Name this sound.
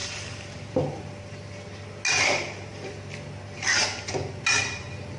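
wok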